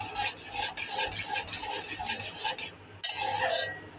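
A metal spoon stirring milk in a stainless steel pot, scraping and clinking against the steel in quick strokes, about three a second. About three seconds in there is one louder scrape, and then the stirring goes quieter.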